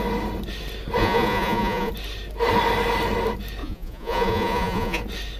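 Breath blown through a green bamboo tube into a wood fire to stoke the embers: about five long, breathy blows of about a second each, with short pauses for breath and a steady low tone through each blow. A single sharp click comes near the end.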